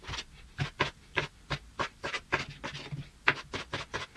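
Kitchen knife slicing boiled squid into thin strips, each stroke knocking on a wooden cutting board in a steady rhythm of about four cuts a second.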